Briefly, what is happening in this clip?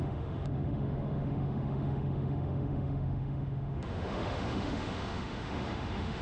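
Steady low drone of a pollock trawler's engines and machinery on the open trawl deck.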